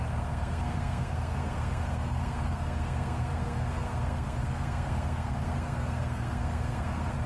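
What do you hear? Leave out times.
Off-road competition vehicle's engine idling steadily, heard from inside the cab, with an even low rumble and no revving.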